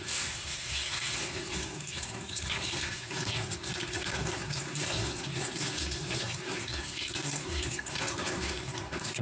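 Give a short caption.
Water running from a kitchen tap into a stainless steel sink, splashing over potatoes being rubbed clean by hand.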